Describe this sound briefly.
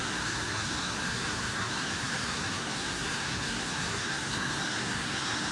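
Waterfall and rapids: white water pouring over rock ledges in a steady, unbroken rush.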